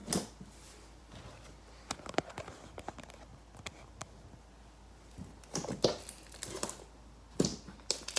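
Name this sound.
slime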